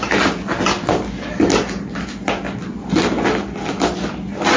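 Clear plastic zip pouch crinkling and rustling as items inside it are handled, in short irregular bursts with a louder rustle near the end.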